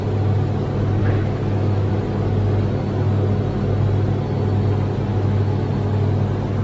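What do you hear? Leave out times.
A steady low hum with a faint even hiss, swelling slightly and regularly in level.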